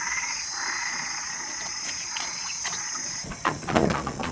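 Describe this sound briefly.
Frogs croaking over and over above a steady high-pitched trill.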